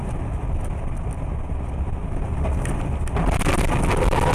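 Road and wind noise inside a moving car as picked up by a dashcam microphone: a loud, steady low rumble that turns louder and harsher about three and a half seconds in.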